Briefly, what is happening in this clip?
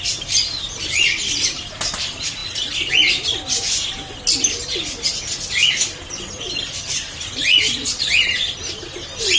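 A mix of aviary birds.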